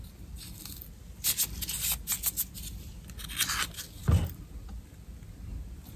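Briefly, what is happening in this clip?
Soft rustling and small clicks of hands handling a paper gift tag and thin ribbon.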